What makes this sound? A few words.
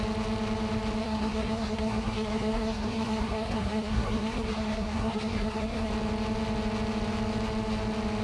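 drone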